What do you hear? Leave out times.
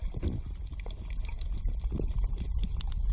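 Underwater sound: a low muffled water rumble with many scattered sharp clicks and knocks.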